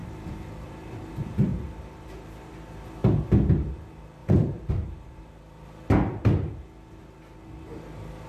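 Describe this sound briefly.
Irregular wooden knocks and thumps as a large OSB sheet is shifted and pushed into place against a wall, over a steady hum.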